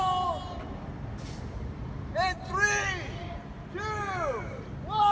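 A series of long, drawn-out shouted calls, each rising then falling in pitch, over a steady low rumble: warning calls just before a gasoline explosion is set off.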